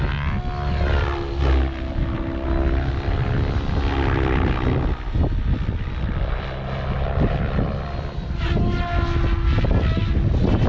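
OMPHOBBY M7 radio-controlled helicopter flying without its canopy: the rotor and motor whine rises and falls in pitch as it manoeuvres. Strong wind buffets the microphone with a low rumble underneath.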